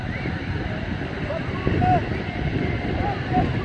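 Distant shouts and calls from young footballers and sideline spectators, with wind rumbling on the microphone. Louder calls come about two seconds in and again near the end.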